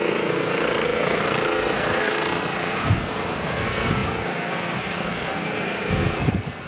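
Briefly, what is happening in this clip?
A steady engine drone.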